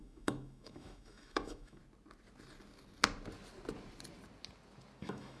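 Metal tweezers and sticker paper handled on a planner page as a sticker is taken off: a scattered run of faint clicks and taps, the sharpest a little past the middle.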